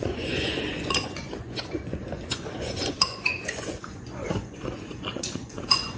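Wooden chopsticks clicking and scraping against ceramic rice bowls while eating: scattered irregular clicks and clinks, some with a brief ring.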